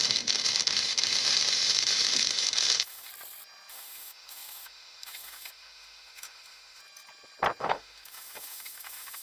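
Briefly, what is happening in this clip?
Arc welding on the cracked sump.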